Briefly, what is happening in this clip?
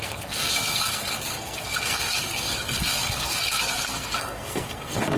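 Antifreeze pouring in a steady stream from a jug into a plastic coolant reservoir, refilling the cooling system after a radiator replacement.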